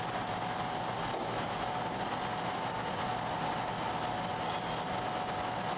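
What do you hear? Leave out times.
Sandblaster blasting crushed glass grit through a hose: a steady, loud hiss of air and grit with a steady whine running through it.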